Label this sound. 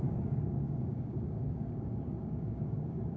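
airplane cabin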